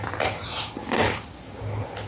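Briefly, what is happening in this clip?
Pages of a picture book being turned by hand: quiet paper swishes and rustles.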